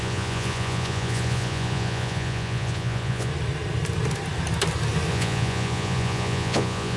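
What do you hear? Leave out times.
Ford E150 van's engine idling steadily.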